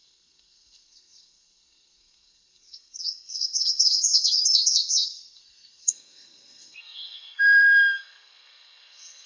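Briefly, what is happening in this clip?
Recorded songs of cloud-forest songbirds. Four bursts of rapid, high twittering trills come first.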